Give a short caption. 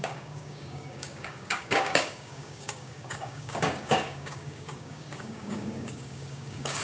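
Tailoring scissors cutting through blouse fabric in separate strokes, the steel blades clicking shut with each snip.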